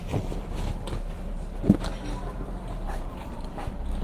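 Soft rustling and scattered light knocks of a hand rummaging in a leather bomber jacket's pocket, with one louder thump about two seconds in.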